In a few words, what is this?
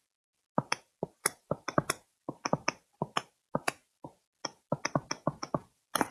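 stylus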